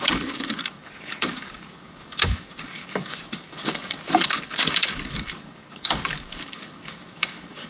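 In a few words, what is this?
clicks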